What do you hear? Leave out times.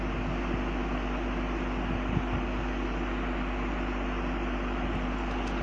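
Steady hiss with a low electrical hum from an open microphone.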